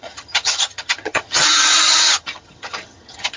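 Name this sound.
cordless drill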